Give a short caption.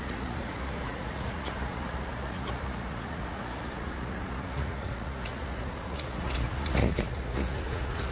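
City street traffic heard while cycling, with steady wind rumble on the action camera's microphone.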